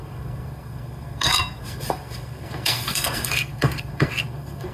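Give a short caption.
A metal spoon scraping and clinking against a glass mixing bowl and a metal muffin tin as batter is scooped out and dropped into the cups.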